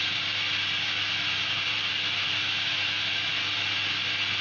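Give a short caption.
SB7 spirit box sweeping through radio stations: a steady static hiss. Two short clicks come first.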